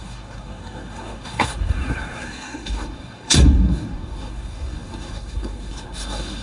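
Caterpillar D7R dozer's steel cab door, with a click about one and a half seconds in, then the door slammed shut about three and a half seconds in, the loudest sound, ringing briefly.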